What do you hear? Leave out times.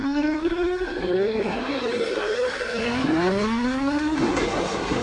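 Air-raid siren winding up in repeated rising wails that overlap one another.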